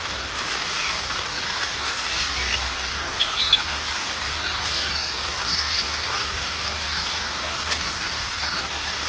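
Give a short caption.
Steady monsoon rain hiss.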